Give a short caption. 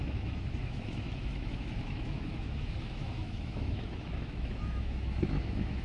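Steady low rumble of boat engines on the river, with a haze of wind and water noise.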